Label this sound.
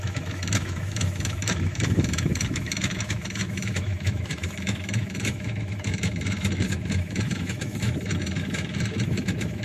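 boat engine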